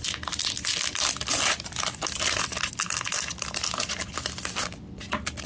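Crinkling and rustling of a booster pack's foil wrapper and trading cards being handled, a dense run of sharp crackles that thins out briefly about four and a half seconds in.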